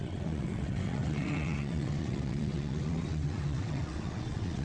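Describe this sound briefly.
Steady low rumble of motorbike and scooter traffic passing along a busy street.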